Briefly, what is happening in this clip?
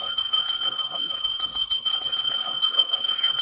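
Electric trembler bell on a railway station wall ringing continuously with rapid, even strokes.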